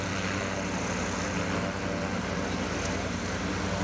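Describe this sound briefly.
Zeppelin NT airship's propeller engines running steadily, a constant drone with no rise or fall.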